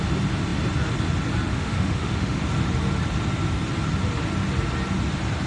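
Steady airliner cabin noise heard through a phone's microphone: an even low rumble and hiss with a faint constant whine.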